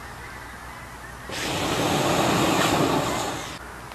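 A person blowing hard onto smouldering embers in a fire pit to revive them and light fresh kindling. A long, breathy blow starts about one and a half seconds in and runs for about two seconds, then breaks off briefly just before the next blow.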